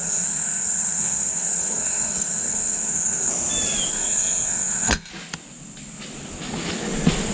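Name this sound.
air rifle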